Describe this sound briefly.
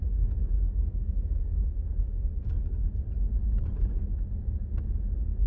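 Steady low rumble of a car's engine and tyre noise, heard from inside the moving car's cabin.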